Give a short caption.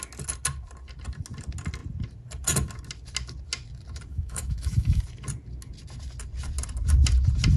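Scattered small clicks and taps with some soft rubbing and dull bumps, from gloved hands fitting small brass screws into a Singer 500J sewing machine's stitch-selector indicator plate.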